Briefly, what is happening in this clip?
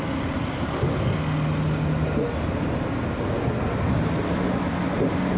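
Heavy diesel engines of Caterpillar rigid off-highway dump trucks running as they drive, the engine note stepping up and down.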